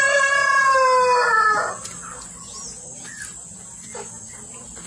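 A rooster crowing: one long crow that drops in pitch at the end and stops about one and a half seconds in.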